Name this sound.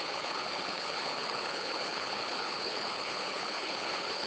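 torch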